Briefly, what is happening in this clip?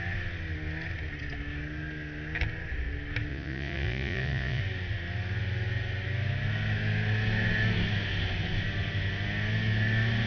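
Snowmobile engine running under way.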